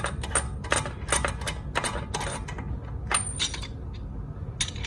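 Ratchet wheel brace clicking in short runs of quick clicks as the lug nuts on a spare wheel are snugged up, with light metallic clinks of the socket on the nuts.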